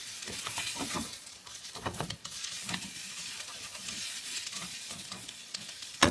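Beaten egg sizzling in a rectangular tamagoyaki pan over a gas flame as it sets. Chopsticks stir through the egg, with a few sharp taps against the pan, the clearest near the end.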